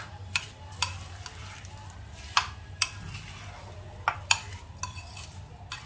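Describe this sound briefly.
A spoon stirring chopped fruit in a creamy dressing in a bowl, with irregular clinks and taps of the spoon against the bowl over a steady low hum.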